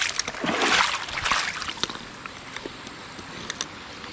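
A small hand net swept through shallow creek water, splashing and sloshing for about the first two seconds, then quieter, with faint drips and small splashes.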